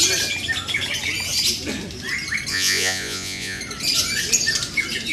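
Caged lovebirds chirping and chattering, with quick runs of short, high, sliding chirps from several birds at once.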